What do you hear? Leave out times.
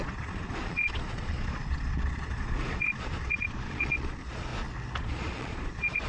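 Electric motor and propeller of an Arrows 1100mm Corsair RC model plane running steadily.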